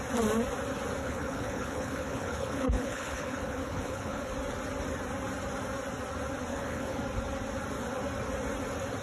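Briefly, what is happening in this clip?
Honeybees buzzing in a steady hum around a comb lifted out of a barrel top-bar hive, the colony stirred up by the opening, with single bees buzzing past close by now and then.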